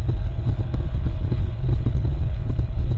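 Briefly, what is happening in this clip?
Low, steady rumble of wind buffeting the outdoor camera's microphone, with irregular crackling gusts.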